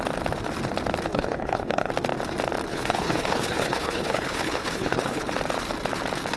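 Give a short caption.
Jeep Wrangler JKU driving slowly over a wet, rocky gravel trail: engine running steadily and tyres rolling over gravel, picked up by a camera mounted outside on the hood, under a steady rushing noise.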